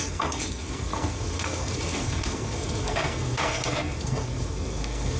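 Chopped onions, green chillies and curry leaves sizzling in oil in an iron kadai while a steel ladle stirs them, scraping and knocking against the pan several times.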